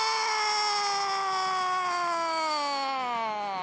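A football TV commentator's long, drawn-out goal shout: one loud held cry lasting the whole four seconds, its pitch sliding slowly down and then dropping away at the end as his breath runs out.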